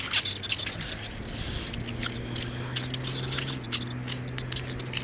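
A steady low engine drone that steps up in pitch about one and a half seconds in and drops back about three and a half seconds in, with light scattered clicks over it.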